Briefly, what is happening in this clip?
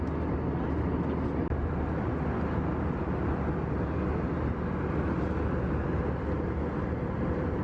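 Jet airliner cabin noise in cruise flight: a steady, even rush of engine and airflow noise with a constant low hum.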